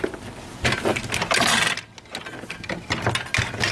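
Clicks and rattles of wires, crocodile clips and small tools being rummaged through on a workbench, with a louder rustle about one and a half seconds in and a few sharp clicks near the end.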